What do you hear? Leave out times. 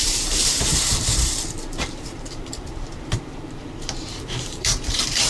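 Trading-card packaging being handled.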